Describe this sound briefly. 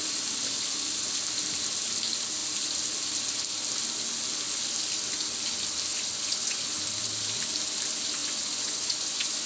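A spray of water hitting the metal lid of a gas grill steadily, splashing and running off the hood and control panel.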